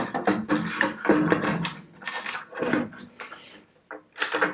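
Aluminium crosscut fence of an Axminster Craft sliding table being handled, set down and slid along the table: a string of metal knocks, scrapes and short squeaky rubs.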